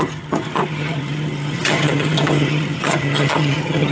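Short sharp knocks and clinks, about eight in four seconds, from hand work on a Massey Ferguson 135 tractor's rear axle and wheel hub during disassembly, over a steady low hum.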